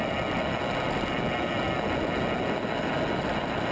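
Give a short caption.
Wind buffeting an action camera's microphone, mixed with mountain-bike tyre rumble on the road at speed: a loud, steady rush.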